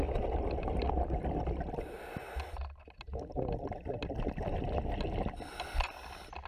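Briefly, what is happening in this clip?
A scuba diver breathing underwater through a regulator.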